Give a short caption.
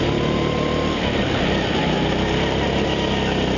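Go-kart engine running hard through a lap, its pitch repeatedly rising as it accelerates and dropping back as it slows for the corners.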